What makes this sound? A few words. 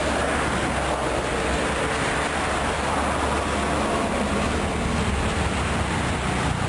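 dump truck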